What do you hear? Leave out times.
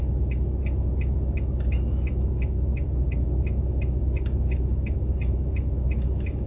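Car interior while driving: a steady low rumble of engine and road.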